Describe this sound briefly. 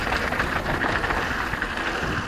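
Merida eOne-Sixty electric mountain bike descending a dirt and gravel singletrack at speed: steady wind rush over the camera microphone and tyres rolling over loose dirt.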